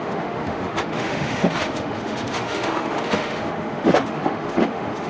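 Steady background noise with scattered light knocks and clicks, the loudest a little over four seconds in.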